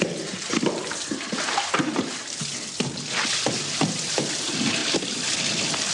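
Water splashing and sloshing on a flooded floor, with many short irregular splashes over a steady hiss of water spraying from a broken wall tap.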